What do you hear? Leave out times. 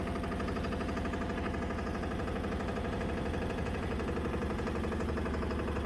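Massey Ferguson 5118 mini tractor's single-cylinder 825 cc diesel engine running steadily, heard from the driver's seat, with an even, rapid beat of its firing strokes.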